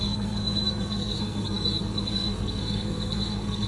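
Steady, high-pitched chorus of tropical forest insects, pulsing slightly, over the low steady hum of an idling truck engine.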